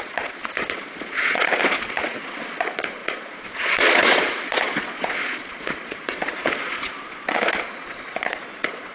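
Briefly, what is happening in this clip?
Many distant fireworks going off one after another: sharp bangs and bursts of crackling with little low rumble.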